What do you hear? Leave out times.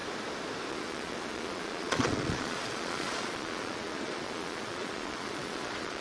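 Mountain-valley stream rapids rushing steadily.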